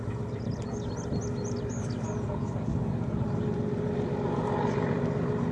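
A steam locomotive hauling the Jacobite train, heard as a steady low rumble with a faint hum of level tones. A small bird chirps a quick run of five or six high notes about half a second in.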